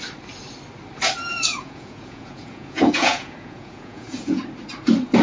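Domestic cat meowing: a short falling mew about a second in, and another meow starting near the end. Between them come two short, sharp noisy bursts, the louder one shortly before the end meow.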